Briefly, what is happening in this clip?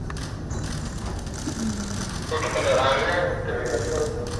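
Press camera shutters clicking in rapid, irregular bursts over a low murmur of voices in a room.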